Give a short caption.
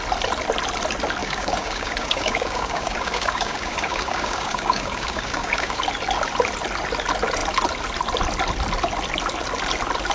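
Small half-frozen stream running and trickling over a little step between ice and a fallen log, a steady quiet rush of water with many small splashes.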